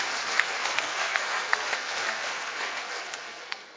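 Large arena crowd applauding, a dense patter of many hands clapping that dies away over the last second or so.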